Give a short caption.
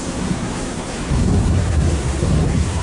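Heavy rain falling steadily.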